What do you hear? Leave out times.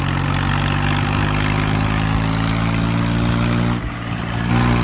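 John Deere 5210 tractor's diesel engine running steadily while pulling a cultivator, its pitch drifting slightly.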